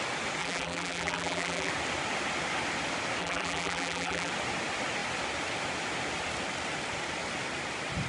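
Heavy tropical downpour: a steady rush of rain, with roof runoff pouring into a large glazed water jar. A few low thumps near the end.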